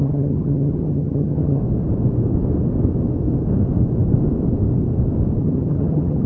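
A 1993 Honda Africa Twin XRV750's V-twin engine running steadily as the bike rides a gravel road, mixed with wind rush on the bike-mounted microphone. It is a low, even rumble without changes in pace.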